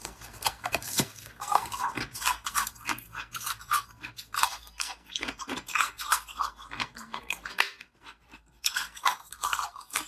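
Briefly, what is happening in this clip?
Close-miked biting and chewing of hard frozen ice.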